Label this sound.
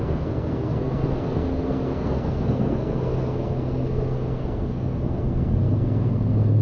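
boat engine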